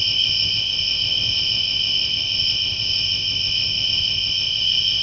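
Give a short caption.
Steady insect chorus.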